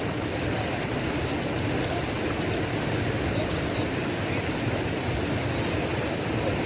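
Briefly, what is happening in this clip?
Shallow mountain stream rushing steadily over rocks in white-water rapids.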